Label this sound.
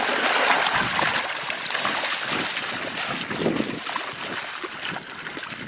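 splashing fish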